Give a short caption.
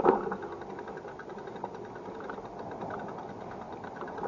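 Irregular rattles and knocks from a vehicle rolling slowly over a cobblestone lane, with a steady running noise underneath.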